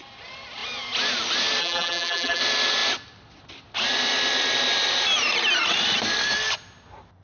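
Cordless drill boring a hole in a metal tube clamped in a vise, in two runs of about two and three seconds. Each run spins up with a rising whine, and the pitch wavers and dips late in the second run.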